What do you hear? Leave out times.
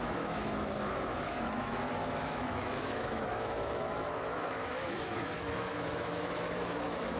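A pack of dirt-track street stock race cars running hard around the oval, several engines at once, their pitch rising and falling as the cars go through the turns and down the straights.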